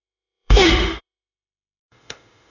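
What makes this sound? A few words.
finger snap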